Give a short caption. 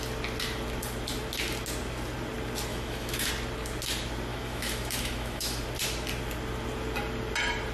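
King crab leg shells cracking and snapping as they are broken open, with small clicks of shell and utensils at the table, in a string of short irregular cracks.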